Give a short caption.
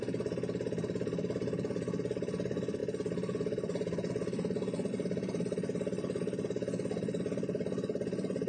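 Engine of the vehicle being ridden in, running at a steady speed with a constant-pitched drone and road noise, heard from on board while driving.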